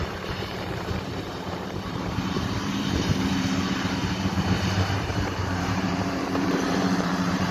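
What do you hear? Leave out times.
Fendt 720 Vario tractor's six-cylinder diesel engine running steadily under load, driving front and trailed John Deere mowers cutting grass, with some wind on the microphone.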